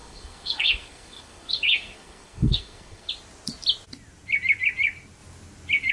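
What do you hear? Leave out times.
Northern mockingbird singing from a perch.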